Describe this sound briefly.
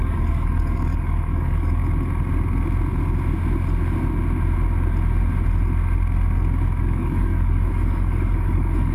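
Motorcycle engine running steadily at road speed, heard from a camera mounted on the moving bike, with heavy wind and road noise.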